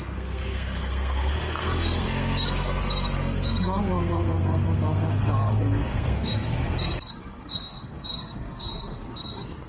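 A motor vehicle running on the street, its engine note rising for a couple of seconds and loudest about six seconds in before dropping away. A small bird chirps in quick, evenly repeated notes over it, most clearly in the last few seconds.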